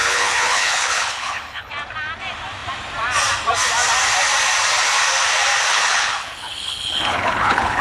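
A loud, steady rushing noise that drops away twice, with brief voices heard in the quieter gaps.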